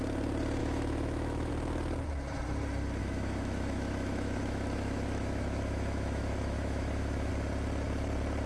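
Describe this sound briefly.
Kawasaki W650 air-cooled parallel-twin engine running on the move, rising in pitch as it accelerates.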